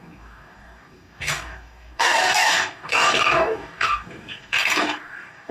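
Aluminium pressure cooker lid being twisted free and lifted off the pot, metal scraping and clattering against the rim in about six short bursts, starting under one and a half seconds in.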